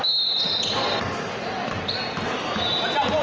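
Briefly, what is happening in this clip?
Basketball game in a gym: a ball bouncing on the hardwood court and spectators talking and calling out, echoing in the large hall.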